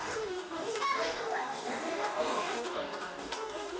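Several children's voices chattering over one another in a classroom.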